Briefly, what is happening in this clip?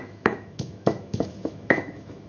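Garlic cloves being pounded with a stone pestle in a flat stone mortar (Indonesian cobek and ulekan).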